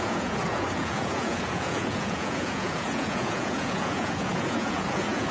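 Truck-mounted multiple rocket launchers firing a salvo: a continuous, steady rushing noise of rockets leaving the tubes in quick succession.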